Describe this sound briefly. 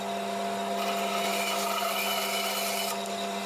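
Bandsaw running with a steady motor hum while its blade cuts through wooden boards, the cutting noise rising and falling in several stretches as the wood is fed through.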